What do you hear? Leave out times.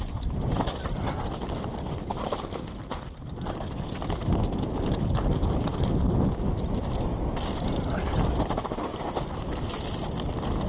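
Helmet-mounted camera audio of a downhill mountain bike at speed on a rocky trail: a steady rush of wind on the microphone over tyre rumble and the rattling and clattering of the bike over stones.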